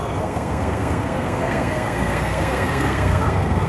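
Street traffic noise: a steady low rumble from three-wheeler auto-rickshaws and other motor traffic moving along the street, with people's voices mixed in.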